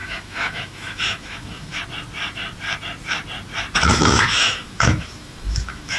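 Cavalier King Charles spaniel panting quickly and faintly, about four breaths a second, with a louder burst of breath about three and a half seconds in.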